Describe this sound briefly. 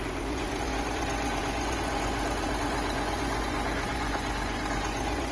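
1993 International DT466 inline-six turbo diesel on a test stand, being test-run. Its throttle is blipped over and over.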